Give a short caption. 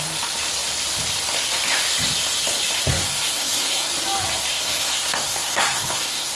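Soup broth simmering in a pan on a gas stove, a steady bubbling hiss, while a spatula stirs it with a few light taps against the pan.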